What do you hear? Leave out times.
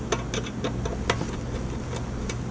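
Screwdriver working screws out of a plastic instrument housing: scattered small clicks and taps of metal tool on screws and case.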